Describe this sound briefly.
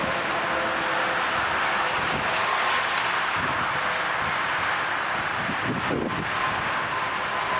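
Outdoor ambience: a steady rushing noise with a faint distant engine drone whose pitch drifts slowly, and faint voices.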